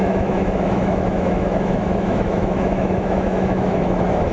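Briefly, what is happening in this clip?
Arctic Cat Jag 440 snowmobile's two-stroke engine running steadily under way.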